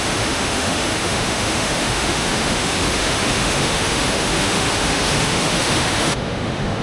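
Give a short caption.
Rushing water of a mountain valley stream cascading over rocks, a steady full hiss.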